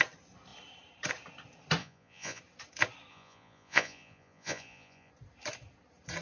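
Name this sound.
knife chopping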